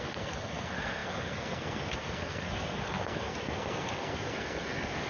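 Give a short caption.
Steady rushing of floodwater, with wind buffeting the phone's microphone.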